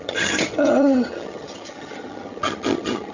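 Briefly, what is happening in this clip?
Scattered knocks and clatter as a laser-cut wooden filter box is picked up, tipped and set down, over the steady hum of its inline extractor fan running.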